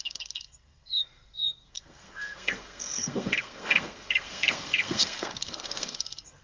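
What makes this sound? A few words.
songbird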